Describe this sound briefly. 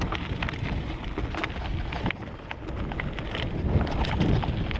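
Mountain bike riding down a dirt trail: tyres running over dirt and the bike rattling and clattering over bumps, with wind rushing on the microphone.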